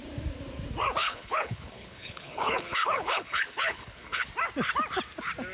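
Small dogs yapping with rapid, high-pitched barks as they chase galloping horses, starting about half a second in and going on in quick runs.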